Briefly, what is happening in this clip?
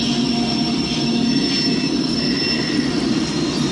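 Freight train cars, mainly covered hoppers, rolling steadily past on the rails, with high squealing tones from the wheels over the rumble.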